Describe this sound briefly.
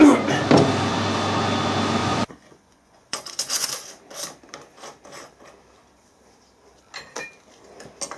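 Metal lathe running steadily with a workpiece spinning in the chuck.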